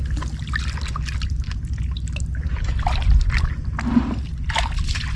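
Shallow muddy water splashing and trickling as hands rummage in the mud and booted feet wade through it, with many small scattered splashes and drips.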